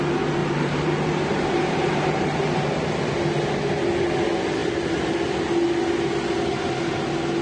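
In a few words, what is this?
train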